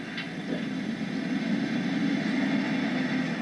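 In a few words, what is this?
vehicle engine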